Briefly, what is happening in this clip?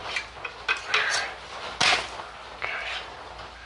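Light metallic clicks and scrapes of a hand tool working a spring clip on a 2003 Audi A4's front brake caliper.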